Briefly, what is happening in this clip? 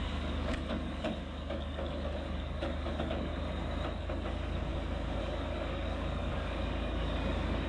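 Diesel shunting locomotive running under load as it hauls freight wagons along the track.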